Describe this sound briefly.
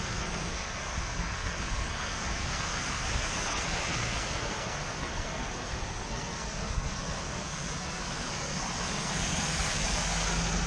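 Steady rushing noise of wind and storm water, with wind blowing across the microphone.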